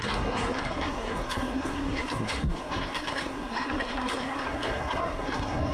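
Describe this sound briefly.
Mountain bike coasting fast downhill on concrete, its rear freehub ratcheting in a steady stream of fine clicks over the rumble of tyres and wind.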